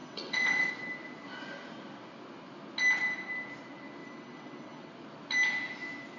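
Hospital patient monitor beeping three times, one high tone about every two and a half seconds, each ringing on for about a second, over a steady low room hum.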